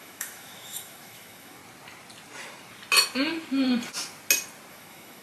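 Metal fork clinking against a glass bowl while pasta is twirled and lifted: a few light, scattered clinks, with a sharper one about four and a half seconds in. A short voice-like sound comes just before it, about three and a half seconds in.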